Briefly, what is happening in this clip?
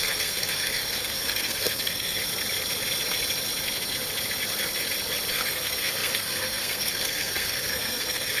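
Steady watery hiss heard underwater in a koi pond.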